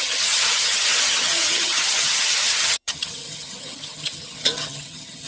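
Small fish sizzling as they fry in hot oil in a wok, stirred with a metal spatula. After a short break about two and a half seconds in, the sizzle is quieter, with a few light clicks.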